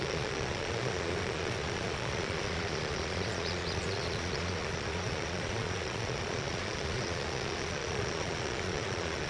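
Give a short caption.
A steady, even roar with a low hum underneath, unchanging throughout.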